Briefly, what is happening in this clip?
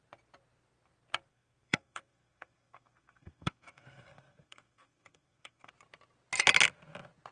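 Hobby tools and small plastic model parts handled at a workbench: scattered sharp clicks and taps.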